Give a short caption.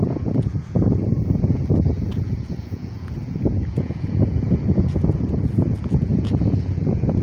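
Wind buffeting a phone microphone outdoors, a loud uneven low rumble that swells and eases.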